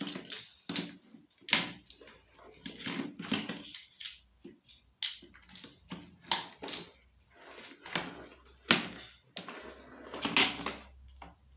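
Hard plastic parts of a toy kitchen set knocking and clicking as they are handled and fitted together: a run of irregular taps and clacks.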